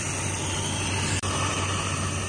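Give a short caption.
Bearing-in-a-bearing fidget spinner, several nested steel ball bearings, spinning freely on a tabletop with a steady whir.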